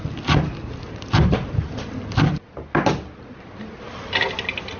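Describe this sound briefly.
Kitchen knife chopping fresh herbs on a wooden cutting board.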